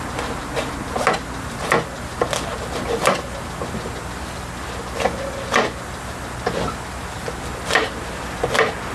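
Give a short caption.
Persimmon bonsai root ball being worked apart by hand while repotting.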